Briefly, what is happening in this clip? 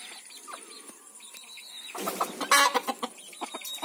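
Chickens clucking in short repeated calls.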